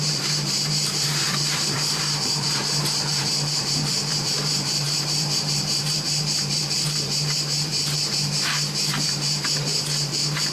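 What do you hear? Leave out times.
A continuous high-pitched trill of very rapid pulses, insect-like, over a steady low hum.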